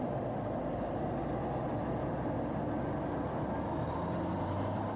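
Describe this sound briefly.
Heavy coal-haul truck with a dump trailer driving on a wet dirt road: loud, steady engine and tyre noise.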